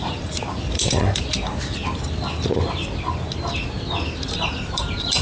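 Metal clicks and knocks of a washing-machine spin-dryer motor's pressed-steel end cover being fitted back onto the motor by hand, the loudest knocks near the end, with chickens clucking in the background.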